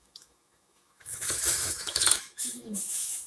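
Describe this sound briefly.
Slurping hot champurrado from a foam cup: two long, airy slurps.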